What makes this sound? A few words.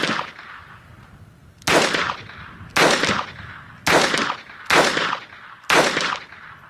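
pistol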